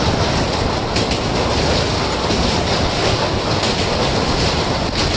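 Passenger train crossing a riveted steel truss bridge at speed, heard from a coach window: a steady, loud running noise of wheels on rails.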